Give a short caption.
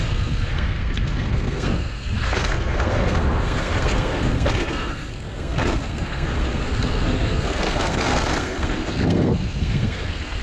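Wind rushing over an action camera's microphone as a mountain bike descends a dirt jump trail at speed, its tyres rolling over hardpacked dirt and gravel.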